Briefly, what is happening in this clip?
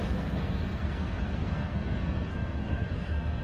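Freight train cars rolling past: a steady low rumble of steel wheels on rail with repeated clacks over the rail joints.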